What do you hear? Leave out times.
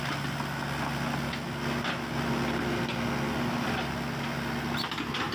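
Hitachi Zaxis 70 excavator's diesel engine running steadily while it works, with scattered clanks and knocks from its bucket and steel tracks as it spreads and levels loose soil.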